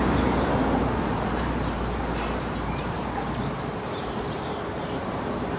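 Outdoor park ambience: small birds chirping faintly over a steady low rumble, which falls away about two-thirds of the way through.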